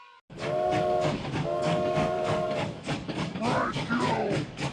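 Toy steam train sound: an even chugging of about five beats a second, starting after a brief silence, with two whistle blasts, the second longer. Wavering tones follow, and a high squeal near the end.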